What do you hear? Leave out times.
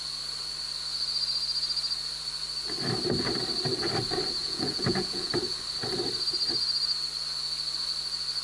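A gecko's feet scratching and scrabbling on the mesh netting over the microphone, heard very close in three bouts.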